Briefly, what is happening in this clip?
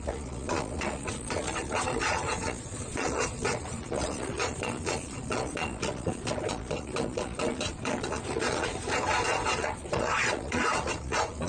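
Steel spatula scraping and clinking against a metal kadhai while stirring thick tomato masala.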